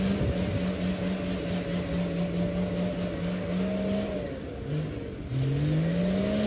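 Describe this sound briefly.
Toyota 4x4's engine revving hard through deep mud: held at high revs, with the pitch climbing sharply in about five surges and easing off between them. A broad rushing noise runs under the engine, from the spinning tyres and flung mud.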